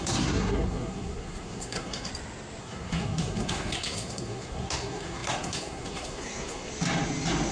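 Metallic clicks and knocks of a rim lock on a sheet-metal gate being worked by hand, its bolt and knob moved. A louder knock against the metal gate panel comes about half a second in.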